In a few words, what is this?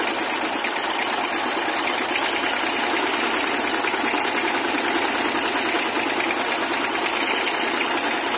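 tractor engine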